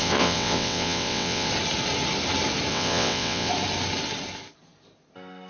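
A red-hot knife blade searing into a chocolate egg's shell, with a loud, steady sizzling hiss as the chocolate melts and burns, and a sharp crack about half a second in. The hiss cuts off abruptly near the end.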